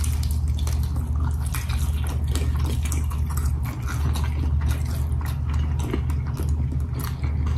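Chewing and biting into grilled chicken, faint, with many small irregular wet mouth clicks over a steady low hum.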